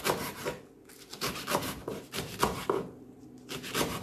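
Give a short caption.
Kitchen knife finely slicing a bunch of rolled fluted pumpkin (ugu) leaves on a wooden chopping board: quick runs of crisp cutting strokes against the board, about four runs with short pauses between.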